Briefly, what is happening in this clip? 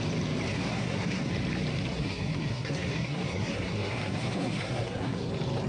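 Small air pump humming steadily while air bubbles through the gasoline and water bottles of a homemade gasoline-vapour gas generator.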